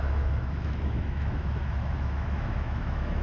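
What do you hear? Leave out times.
Steady low rumble of idling vehicle engines.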